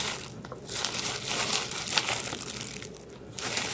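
Plastic wrapper of a convenience-store pizza cheese bun crinkling as it is handled and opened, in irregular crackles, dropping off briefly about three seconds in.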